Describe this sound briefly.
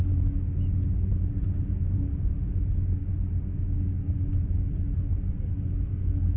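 Eurostar high-speed train running at speed: a loud, steady low rumble with a constant hum underneath.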